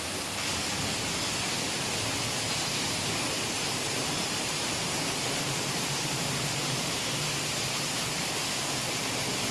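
Steady rushing noise, even and unbroken, with no distinct events.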